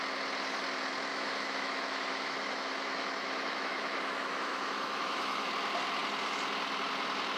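Heavy work-vehicle engine idling steadily, an even hum with a constant low tone.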